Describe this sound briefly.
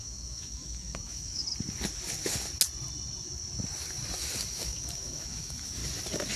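Steady high-pitched insect drone over outdoor ambience.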